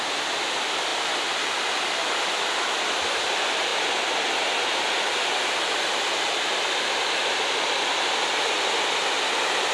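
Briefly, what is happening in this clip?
Waterfall: a steady rush of water pouring over a rock ledge into a deep gorge.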